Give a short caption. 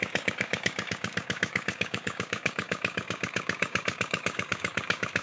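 Single-cylinder Petter-type diesel engine running steadily, belt-driving a tubewell's centrifugal water pump, with a fast, even beat of firing strokes. It runs without strain under the pumping load.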